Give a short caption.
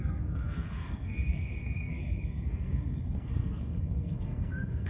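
Wind rumbling on the microphone, with faint high bird calls now and then.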